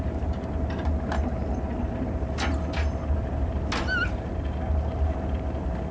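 Ship's deck ambience: a steady low rumble with a faint steady hum, a few light knocks, and a short wavering high tone just after three and a half seconds in.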